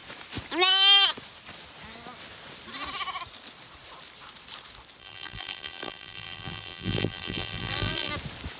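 Zwartbles bottle lambs bleating: one loud, wavering bleat about half a second in, a couple of fainter bleats just after it, and another bleat near the end.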